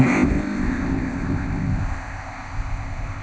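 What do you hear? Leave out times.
Dodge Charger Daytona's 5.7-litre HEMI V8 revved repeatedly at a standstill through its dual exhaust: about five sharp blips, one held a little longer.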